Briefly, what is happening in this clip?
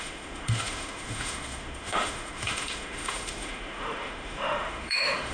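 Hand squishing and mixing marinated chicken pieces with cornflour and masala paste in a steel bowl: soft, irregular wet squelching.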